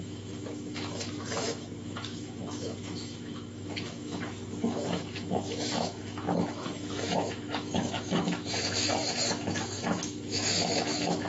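Ten-day-old pug puppies nursing on their mother, making short irregular puppy noises that come more often from about halfway in, over a steady low hum.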